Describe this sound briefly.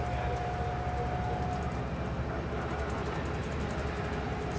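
Inside the cabin of a 1992 Stewart & Stevenson Apollo T-40 transit bus at freeway speed: its Detroit Diesel Series 50 EGR four-cylinder diesel and drivetrain running steadily under a constant road and tyre rumble.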